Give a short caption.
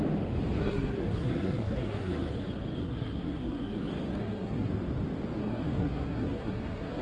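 Heavy sea surf surging and breaking over a rock ledge, with wind buffeting the microphone.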